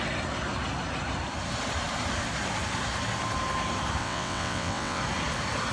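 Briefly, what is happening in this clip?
Mi-26 heavy-lift helicopter running on the ground, its two D-136 turboshaft engines and eight-blade main rotor making a loud, steady noise with a high turbine whine.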